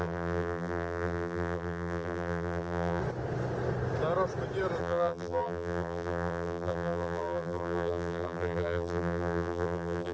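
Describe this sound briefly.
A car running at highway cruising speed, heard from inside the cabin: a steady engine drone with road noise under it.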